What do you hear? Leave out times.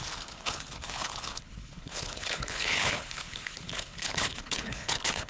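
Plastic packaging crinkling and crumpling as it is handled.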